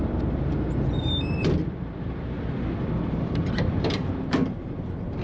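An engine running with a steady low rumble, a brief high squeal just after a second in, then a sharp bang at about a second and a half, followed by a few lighter knocks.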